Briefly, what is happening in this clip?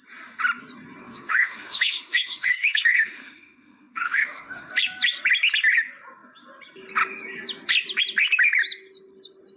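Songbirds singing.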